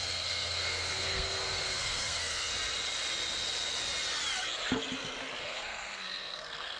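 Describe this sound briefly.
DeWalt circular saw cutting through a wooden board, its motor giving a steady high whine.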